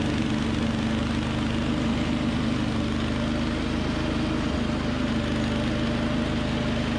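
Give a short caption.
Wheel Horse 310-8 garden tractor engine running steadily while driving its front snowblower through heavy, wet snow, with a constant hum.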